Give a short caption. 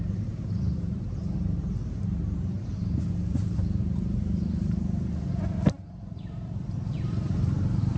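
A steady low engine hum, like a motor idling, with scattered short clicks and rustles over it.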